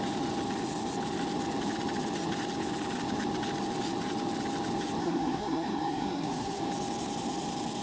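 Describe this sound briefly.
Airbrush spraying, a steady hiss of air over the even hum of a motor that carries a steady whining tone.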